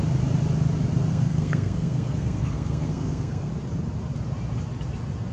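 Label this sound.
vehicle engine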